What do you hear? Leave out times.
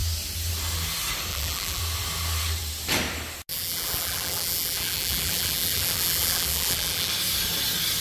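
Plasma cutter cutting steel under a Jeep JL, a steady hiss of the arc and air.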